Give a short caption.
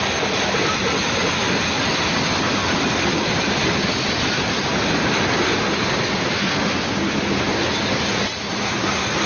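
Freight cars rolling past close by: a loud, steady rumble of steel wheels on the rails, with clickety-clack as the wheels cross rail joints.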